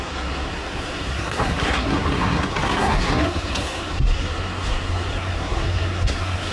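Paper baseball cards sliding against each other as they are flipped through by hand. A single low thump comes about four seconds in, followed by a steady low rumble.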